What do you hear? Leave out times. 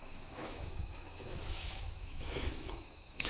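Crickets chirping faintly and steadily, a high pulsing trill.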